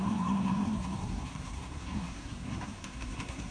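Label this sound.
pencil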